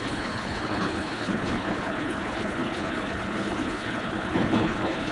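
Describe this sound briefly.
A JR West 103 series electric train under way, heard from inside its MoHa 103 motor car.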